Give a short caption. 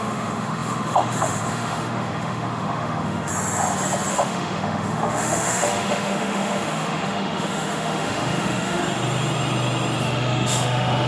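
Class 350 Desiro electric multiple unit pulling into a platform and slowing to a stop, with a steady low hum from its traction equipment.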